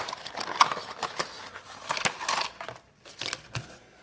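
A cardboard retail box being torn and pulled open by hand: irregular cracking, snapping and crinkling of the cardboard, with a short lull about three seconds in.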